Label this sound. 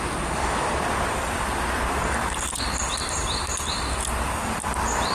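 bird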